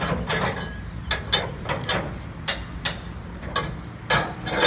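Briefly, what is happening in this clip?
Flatbed trailer strap winch being turned with a crank bar to tension the tarp system's winch strap.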